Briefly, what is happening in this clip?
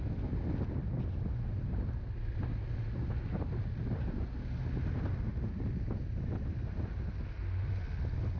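Loud, steady low rumble of an off-road 4x4 driving through deep snow, with wind buffeting the microphone and scattered knocks.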